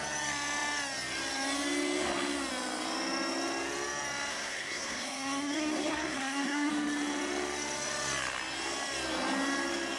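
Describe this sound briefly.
Nitro RC helicopter's two-stroke glow engine and spinning rotor blades in flight, the engine pitch rising and falling over and over as the model is thrown through aerobatic manoeuvres.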